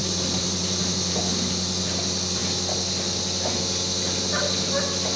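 Gas hissing steadily out of a bloated cow's rumen through a metal trocar cannula in its flank.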